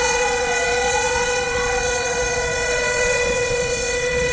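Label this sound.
siren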